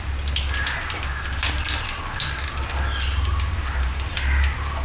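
Hot coconut oil faintly crackling, with scattered sharp pops, as chilli powder and turmeric fry in it and a spoon moves through the pan. A single knock about five seconds in.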